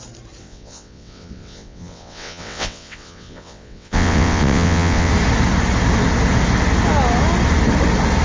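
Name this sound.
vehicle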